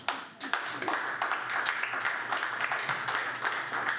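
Audience applauding: many hands clapping in a dense, irregular patter that starts a moment in, with some voices mixed in.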